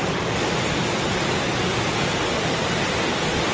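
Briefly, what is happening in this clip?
Waterfall pouring down a rock face into a rock pool.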